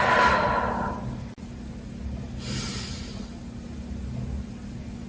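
A woman's slow, deep diaphragmatic breathing, soft and airy: three breaths about two and a half seconds apart.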